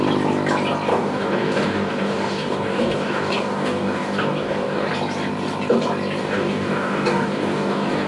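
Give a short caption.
Aquarium water trickling and splashing over a steady hum from the tank's running pumps.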